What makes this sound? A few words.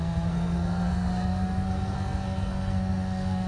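motorcycle engine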